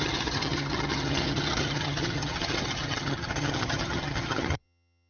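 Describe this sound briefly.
A toy Henry vacuum cleaner rattling and scraping over rough, wet tarmac as it is dragged along by its hose.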